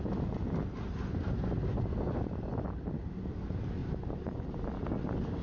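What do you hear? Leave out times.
Double-stack container well cars of a BNSF freight train rolling past: a steady rumble of steel wheels on rail.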